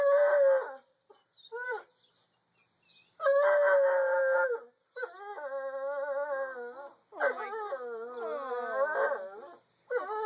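Bloodhound howling and baying in a string of long, wavering howls with short breaks between them, greeting its owner on arrival home.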